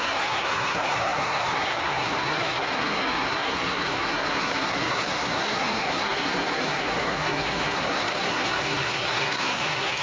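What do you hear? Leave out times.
G-gauge model steam locomotive and its train running on the track close by: a steady whir of the electric motor and metal wheels rolling on the rails.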